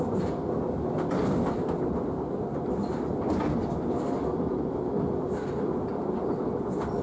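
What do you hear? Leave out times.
Sakamoto Cable funicular car running downhill on its rails.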